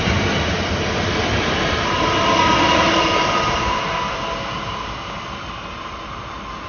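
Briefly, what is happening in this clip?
DB Class 442 (Bombardier Talent 2) electric multiple unit running past, a rumble of wheels on rail with several high whining tones.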